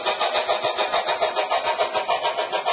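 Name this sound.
model train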